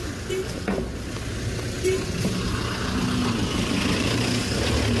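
A vehicle engine running amid outdoor street noise, a low steady rumble that grows louder toward the end. A couple of sharp clicks come about a second in.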